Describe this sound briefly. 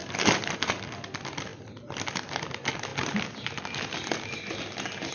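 Clear polythene wrapping crinkling as it is handled.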